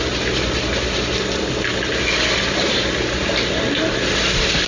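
Sausages frying in a pan, a faint steady sizzle with a few small ticks, and one sharp click near the end.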